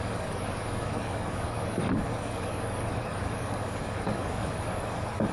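A few isolated light knocks over a steady low background, the loudest about two seconds in and a small cluster near the end.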